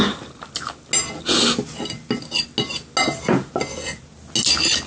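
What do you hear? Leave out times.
Metal fork clinking and scraping against a dinner plate as food is scooped up, with chewing between the strokes.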